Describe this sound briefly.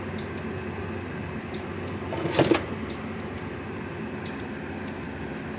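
Small clicks and rattles of a hand tool and wire being handled.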